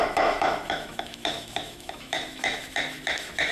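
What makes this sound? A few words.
knife cutting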